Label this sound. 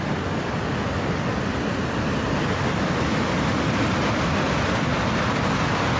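dam spillway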